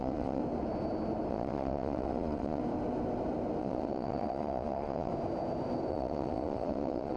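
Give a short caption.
Quadcopter in flight: its brushless motors and propellers make a steady buzzing drone whose pitch drifts up and down with throttle, over a constant rushing noise.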